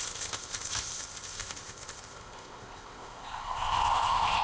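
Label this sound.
sound effects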